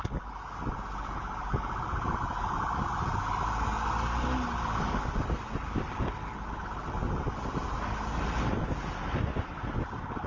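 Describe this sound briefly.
Engine and road noise of a vehicle driving at speed: a continuous low rumble with irregular knocks and a steady mid-pitched drone.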